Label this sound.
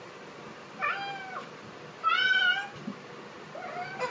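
cat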